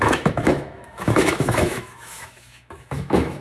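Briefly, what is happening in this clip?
Cardboard shipping box and paper packaging being handled: irregular rustling, scraping and light knocks as the box flaps are folded, a boxed item is lifted out and set down, and paper is unfolded.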